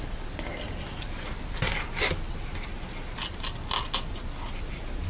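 A knife slicing along a whitefish's back down to the backbone. A few faint, scattered clicks and scrapes come as the blade works against the bones.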